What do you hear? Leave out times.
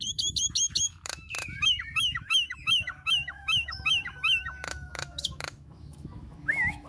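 Common myna (jalak nias) singing in full chatter: long runs of rapid, harsh repeated notes mixed with short whistles.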